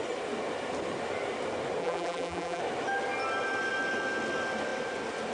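Nagano Electric Railway local train running, heard from inside the passenger car as a steady rumble. About halfway through, a thin, high, steady squeal joins and holds to the end.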